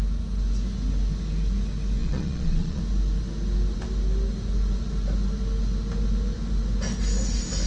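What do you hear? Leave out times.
SGMm Sprinter electric train running on the track, heard from the driver's cab.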